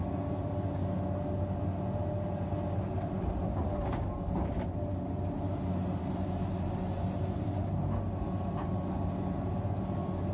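Cat 385C L excavator's diesel engine running under load, heard from inside the cab, with a steady high whine over a deep rumble as the bucket is worked. There is a click about four seconds in.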